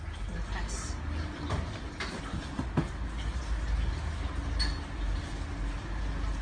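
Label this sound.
plastic toy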